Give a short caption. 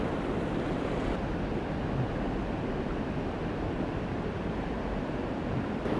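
Mountain stream water rushing steadily, an even unbroken hiss of flowing water.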